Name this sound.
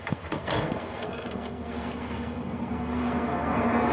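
clicks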